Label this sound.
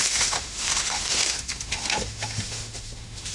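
bubble wrap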